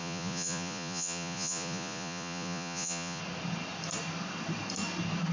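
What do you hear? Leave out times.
Sparse, irregular clicks of a computer mouse and keyboard, about nine in all.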